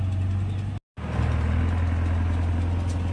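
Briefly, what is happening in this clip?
JCB 3DX backhoe loader's diesel engine running steadily as the machine drives and raises its loader bucket.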